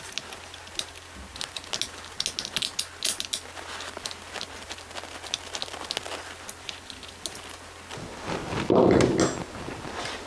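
A screwdriver turning the screws that fasten a PT-5RPK buttstock to an RPK: a run of small metallic clicks and ticks. A single louder knock comes about eight and a half seconds in.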